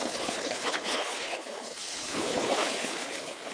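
Wind buffeting the camera's microphone: a steady rushing noise that swells a little past the middle.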